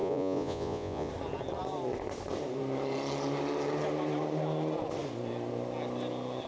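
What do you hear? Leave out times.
Rally car engine revving hard through its gears along the stage, the pitch rising and falling again and again as it accelerates and brakes between corners.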